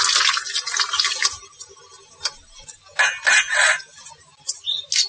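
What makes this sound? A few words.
draining water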